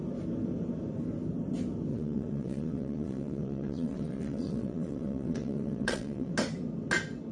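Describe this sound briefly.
Hammer blows on hot steel over an anvil, bending a hoof pick.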